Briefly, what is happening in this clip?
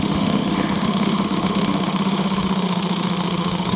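1972 Evinrude 4 hp Lightwin twin-cylinder two-stroke outboard running steadily at an even speed.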